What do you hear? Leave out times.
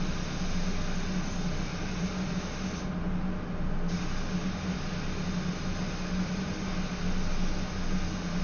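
Air hiss of a paint spray gun laying on base coat, over a steady low hum from the spray booth's ventilation.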